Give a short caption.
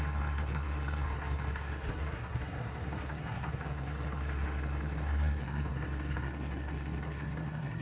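2011 Ram 5500's 6.7-litre Cummins turbo-diesel engine idling steadily.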